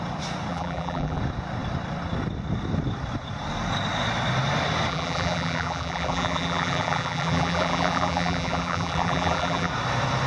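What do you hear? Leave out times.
2009 Freightliner Cascadia 125 tractor's diesel engine running just after a start, its note rising and falling in two louder stretches as the truck is driven off.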